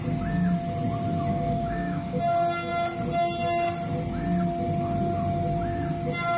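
CNC router spindle running at high speed, cutting shapes out of a wooden board: a steady high whine, with extra tones swelling in and out a few times as the bit works through the wood.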